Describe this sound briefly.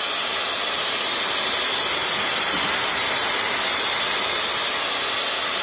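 Electric drill spinning a buffing pad, running steadily with a high whine over a hiss.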